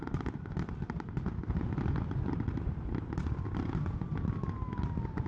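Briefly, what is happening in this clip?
Aerial fireworks display: shells bursting one after another in a near-continuous run of sharp bangs and crackling.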